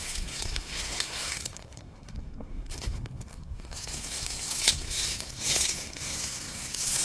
France, St Nazaire - Run on seashells
Sound recorded on the beach with a Zoom H2 (an old model).
I just modified it a bit because records weren't one min long.
Saint-Nazaire, France, 22 September 2015, 19:42